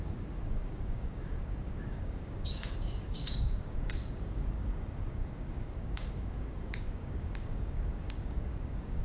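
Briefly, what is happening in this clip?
Low steady room hum.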